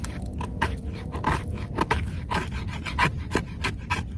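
Hatchet blade scraping shavings off a stick of fatwood, quick irregular strokes several a second, to feed tinder into a burning Swedish torch log stove.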